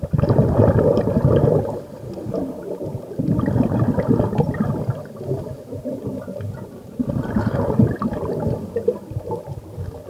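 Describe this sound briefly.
Scuba diver's exhaled breath bubbling out of the regulator underwater.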